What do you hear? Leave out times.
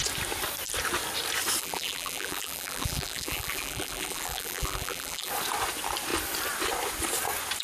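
Close-up eating sounds of a person chewing rice and chicken: wet chewing and lip smacks with irregular sharp mouth clicks.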